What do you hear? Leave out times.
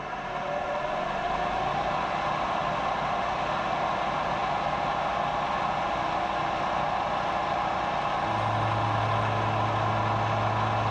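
Bridgeport variable-speed knee mill spinning up.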